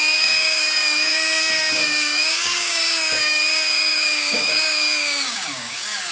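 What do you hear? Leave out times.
Handheld rotary tool spinning a small disc against the rusty inside of a steel hammer head's eye, a steady high whine.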